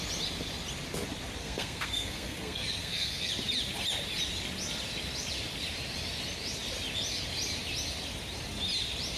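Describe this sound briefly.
Small birds chirping in the trees, many quick high calls coming in repeated bursts, over a steady low background hum.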